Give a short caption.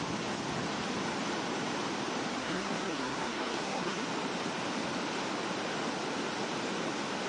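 Floodwater rushing and churning over a concrete spillway: a steady, loud wash of white water.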